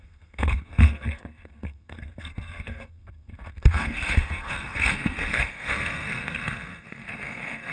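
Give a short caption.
Shallow shoreline water washing over and around a waterproof action camera.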